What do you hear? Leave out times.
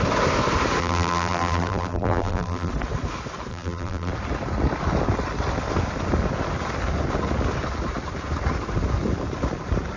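Wind buffeting the microphone of a camera moving fast downhill, mixed with the hiss and scrape of skis and a snowboard sliding over groomed snow. The rushing noise swells and fades unevenly with the turns.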